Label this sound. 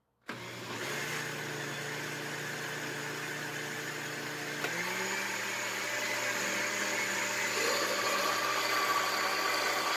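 blender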